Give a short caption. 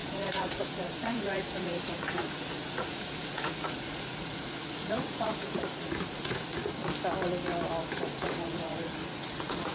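Diced onions sizzling as they sauté in a pan, with a wooden spatula scraping and tapping against the pan as they are stirred.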